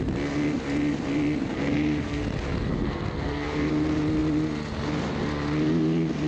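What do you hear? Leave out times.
Off-road vehicle engine running hard, revving up and down.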